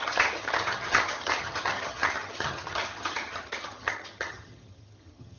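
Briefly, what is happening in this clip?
Audience applauding.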